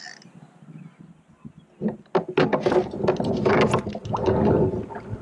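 Hooked largemouth bass splashing and thrashing at the surface beside a kayak as it is reeled in and lifted, an irregular run of loud splashes starting about two seconds in and dying down near the end.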